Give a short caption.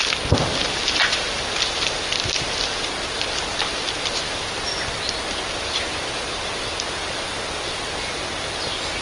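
Steady outdoor background hiss.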